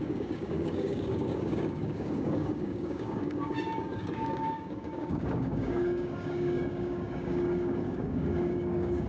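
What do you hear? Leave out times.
Small diesel shunting locomotive running as it moves along the track with a brake van.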